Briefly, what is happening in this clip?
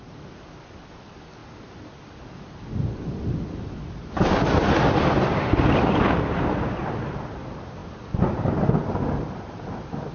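Thunderstorm.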